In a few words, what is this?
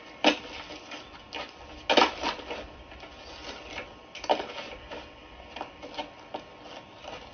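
footsteps on bark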